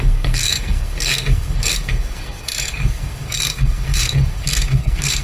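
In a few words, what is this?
ratchet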